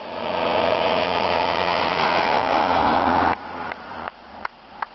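A van approaching on the road, its engine and tyre noise growing steadily louder before cutting off suddenly about three and a half seconds in. After that, faint short ticks at an even pace, about three a second.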